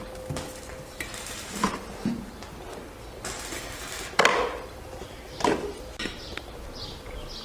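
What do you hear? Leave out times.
Metal teaspoon clinking and knocking against a plastic jar and a stainless steel teapot as dried tea leaves are spooned in.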